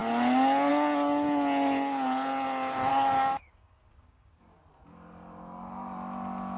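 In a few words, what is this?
rally car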